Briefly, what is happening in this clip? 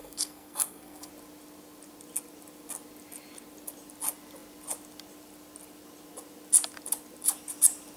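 Baby wombat suckling milk from a syringe with a rubber teat.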